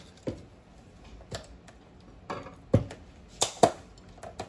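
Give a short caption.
Wooden spoon working thick mashed potatoes in an aluminium pot, knocking and scraping against the pot's sides in irregular clicks and taps, with a few sharper knocks.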